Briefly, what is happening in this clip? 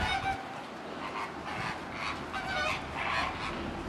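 Birds calling over and over.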